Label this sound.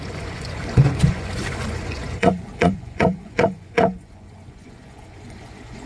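hand tool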